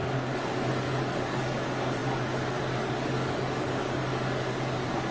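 Steady low hum over an even hiss of room noise, with no distinct sounds standing out.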